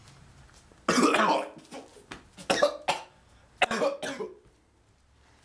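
A teenage boy coughing hard and choking on dry unsweetened cocoa powder that went down his throat and into his airway: a string of harsh coughs over about four seconds, the first the longest, then a pause.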